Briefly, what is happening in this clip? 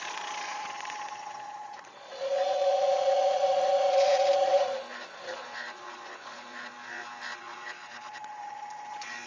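Lionel model steam locomotive running on its track.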